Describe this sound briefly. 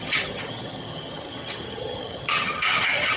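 Small metal parts and tools clinking and knocking as they are handled during bike assembly.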